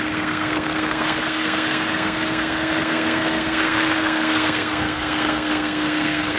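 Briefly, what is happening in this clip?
Motorboat engine running at a steady speed with a constant drone, under a continuous hiss of water spray and wind on the microphone.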